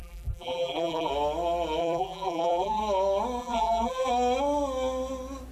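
A man's voice singing a wordless vocal warm-up sequence with skips: short groups of held notes that leap over the middle note, each group starting a little higher.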